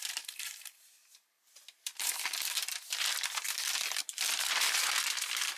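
Plastic bag of an MRE flameless ration heater crinkling as it is handled and flexed, with a pause of about a second near the start.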